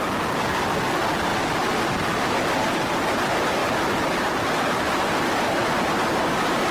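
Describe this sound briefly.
Rescue helicopter's engine and rotor noise, loud and steady, heard from aboard the hovering helicopter with the cabin door open.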